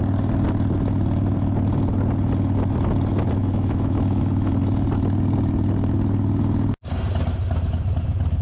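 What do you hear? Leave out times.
Harley-Davidson motorcycle's V-twin engine running steadily under way.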